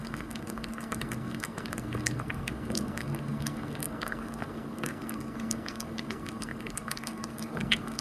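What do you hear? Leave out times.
A tabby-and-white cat chewing wet cat food: a run of quick, irregular wet clicks and smacks. A faint steady hum sits underneath.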